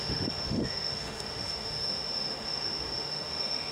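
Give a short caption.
Insects trilling steadily at one high pitch.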